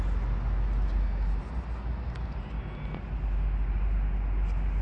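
Steady outdoor background noise with a low rumble, like street ambience, with a few faint clicks.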